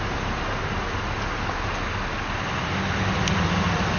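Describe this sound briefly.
Steady road-vehicle rumble.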